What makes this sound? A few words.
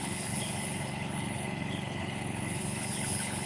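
motor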